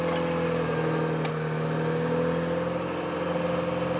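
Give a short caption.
Koehring 266 excavator's Detroit six-cylinder diesel engine running under load at high revs, with the hydraulic breaker hammer clattering against rock.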